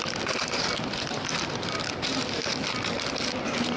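Rustling and crackling of a paper sandwich wrapper being handled close to the microphone, many quick crinkles in a row.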